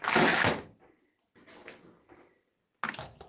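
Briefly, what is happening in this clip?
Irregular thunks, knocks and rustling from objects being handled and put down, about a dozen separate bursts with short quiet gaps between them.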